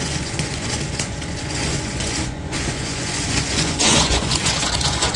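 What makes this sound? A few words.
plastic bag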